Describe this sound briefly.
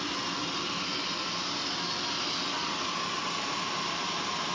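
Band sawmill blade cutting through a teak beam: a steady hiss of the saw in the wood.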